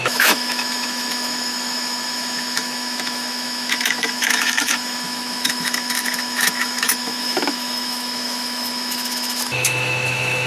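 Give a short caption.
A 3018 CNC router's small spindle motor runs with a steady hum while the engraving bit cuts into a brass plate, with a high hiss from the cut that drops away and comes back.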